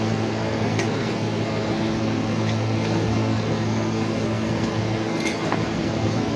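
Steady low hum of a running electric fan or similar motor, with a few faint metallic clicks as the metal parts and gaskets of an EGR valve assembly are turned over in the hands.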